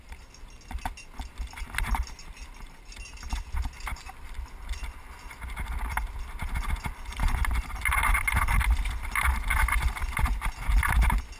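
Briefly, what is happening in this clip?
Mountain bike riding down a rough dirt trail, rattling and clattering over bumps under a steady low rumble.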